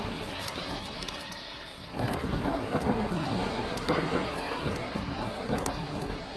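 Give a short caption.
Heavy rain pouring steadily, with rolling thunder that swells and fades several times.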